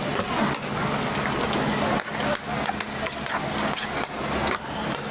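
A metal scraper knife knocking and cutting through a sheet of raw paste on a plastic cutting board: a string of sharp, irregular knocks, a few a second, over a steady low hum.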